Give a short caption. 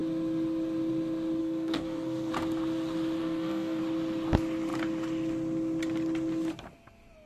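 HP Laser 107w laser printer running as it prints a page: a steady motor hum with a few sharp clicks.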